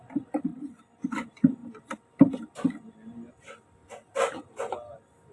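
Small wooden 125-watt electric grass chopper cutting grass stalks as they are fed in by hand: a fairly quiet, uneven run of short ticks and snaps.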